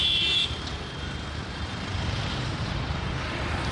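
A vehicle horn held in one long high-pitched blast that cuts off less than a second in, followed by the steady rumble of passing road traffic.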